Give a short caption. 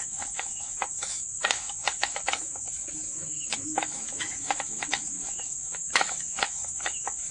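A wooden rolling pin clicks and knocks irregularly against a steel plate as thin dough is rolled out.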